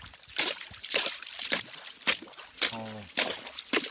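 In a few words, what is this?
ice chisel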